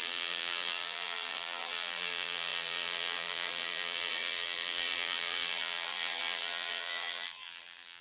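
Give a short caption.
Angle grinder with a cut-off wheel cutting into the bell housing of a VW transmission case.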